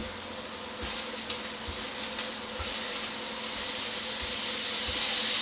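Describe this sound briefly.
Onions and banana slices frying in a pan, the sizzle growing steadily louder, with a few light clicks of a knife cutting over the pan and a steady low hum underneath.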